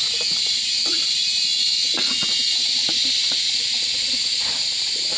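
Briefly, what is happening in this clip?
Steady high-pitched chorus of forest insects, crickets or cicadas, with a few sharp knocks.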